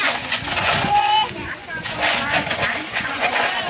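A man talking close to the microphone.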